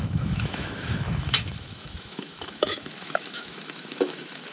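Utensils and dishes being handled while serving food: a few light, scattered clicks and taps, over a low rumble that stops about halfway through.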